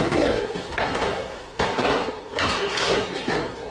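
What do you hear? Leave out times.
Wooden paddle stirring and tossing shredded cabbage and carrot in a large stainless steel mixing kettle: several irregular scraping swishes.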